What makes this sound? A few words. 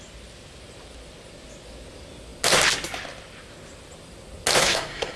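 rifle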